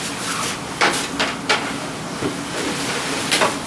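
Handling noises as a person moves about at a table: a few sharp clicks and knocks, the loudest about a second in, with rustling, over a low steady hum.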